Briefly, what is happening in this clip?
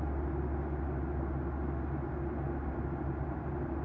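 Steady cabin noise of a Boeing 737-800 in cruise, heard from a window seat: a constant low drone under the rush of air.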